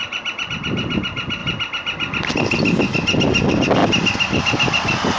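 Woodpecker drumming on the sheet-metal air cleaner lid of a Dodge cabover truck: a fast, even metallic rattle that rings at a fixed pitch and stops about four and a half seconds in. A louder rushing noise with knocks joins it about halfway.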